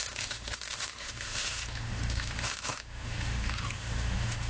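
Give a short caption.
Soup being spooned from a ceramic mug and eaten.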